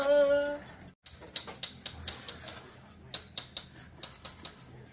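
Bricklayers' steel trowels tapping and scraping on clay bricks and mortar: a run of sharp, irregular clicks and taps. A voice is heard briefly at the start.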